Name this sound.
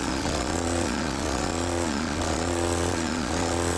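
lawn mower engine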